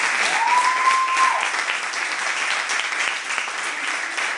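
Audience applauding steadily, many hands clapping together, greeting a performer's bow. One long high note rises, holds and falls over the clapping about half a second in.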